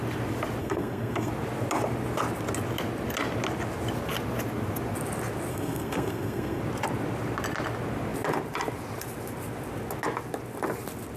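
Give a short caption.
Plastic push-pin retainers on a plastic radiator cover being turned and pried out with screwdrivers: irregular sharp plastic clicks and ticks, a dozen or more, over a steady low hum.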